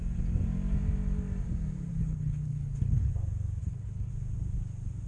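Sand rail engine revving lightly, then dropping back about one and a half seconds in to a steady idle with a low rumble.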